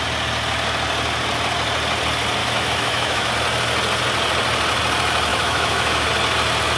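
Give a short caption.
Diesel engine of a 2001 Freightliner FS65 Blue Bird school bus idling steadily.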